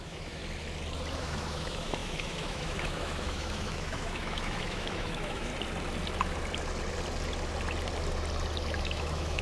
pond, Taizoin, zen garden, Kyoto - small bridge, golden fishes
blowing bubbles ... want to swallow swinging colorful microphones
Kyoto Prefecture, Japan, 4 November 2014